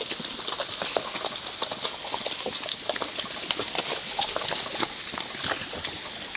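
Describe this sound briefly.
Horses walking on a rocky dirt trail, their hooves clip-clopping in many irregular steps over a steady hiss.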